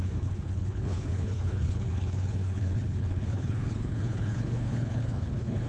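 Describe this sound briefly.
ATV engine running and revving loudly without a break.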